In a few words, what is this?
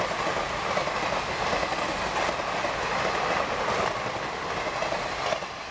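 train horn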